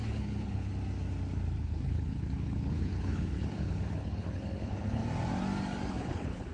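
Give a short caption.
ATV engine running steadily.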